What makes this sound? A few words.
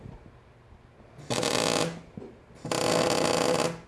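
MIG welder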